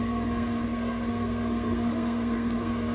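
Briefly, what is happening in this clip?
Egg incubator running with a steady electrical hum. Faint, short high peeps of quail chicks come now and then.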